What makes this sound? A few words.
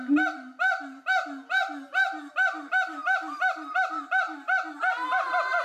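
monkey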